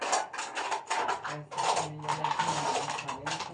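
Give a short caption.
Drink cans and plastic bottles being handled and sorted for recycling.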